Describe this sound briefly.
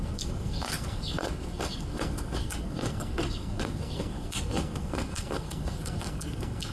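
A person chewing and biting crunchy raw vegetables close to the microphone: irregular wet crunches and mouth clicks.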